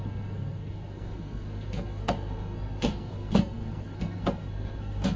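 Metal ice cream scoop clicking and knocking against the ice cream tubs, about five sharp clicks starting about two seconds in, over a steady low hum.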